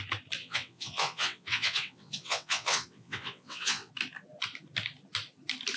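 Computer keyboard being typed on: quick, irregular key clicks, several a second, faint.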